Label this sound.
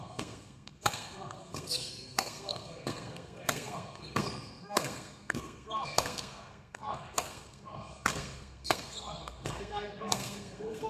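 badminton racket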